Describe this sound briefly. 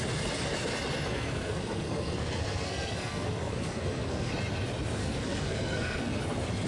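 A train rolling past, its cars' wheels running along the rails in a steady, loud stream of noise.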